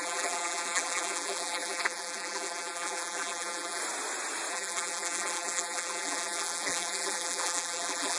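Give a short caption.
Water rushing and splashing over a small dam's spillway: a steady, unbroken rush of falling water.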